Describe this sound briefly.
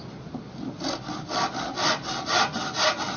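Hand saw cutting through a wooden board: a few slow starting strokes.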